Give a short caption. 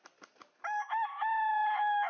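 Rooster flapping its wings with a few sharp claps.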